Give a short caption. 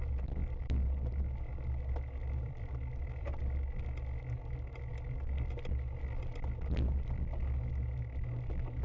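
Heavy low rumble of wind buffeting and vibration on an action camera carried by a cyclocross rider riding over bumpy grass, with frequent short knocks and rattles from the bumps.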